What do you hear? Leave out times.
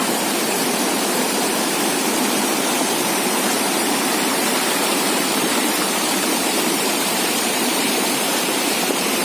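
Fast floodwater rushing in a strong current, a loud, steady sound of churning water.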